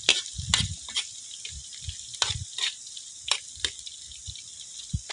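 Oil and ingredients sizzling in a wok over a wood fire, a steady hiss broken by irregular sharp clicks and scrapes of a metal ladle against the wok as it is stirred.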